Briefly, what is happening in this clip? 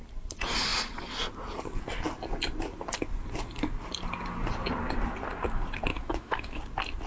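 A macaron being bitten and chewed close to a clip-on microphone: crisp crunching of the shell in many short cracks, with soft mouth sounds in between.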